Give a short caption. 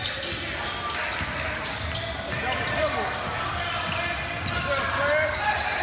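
Indoor basketball game sounds in a large, echoing gym: players and spectators shouting and talking over a basketball dribbling on the hardwood floor.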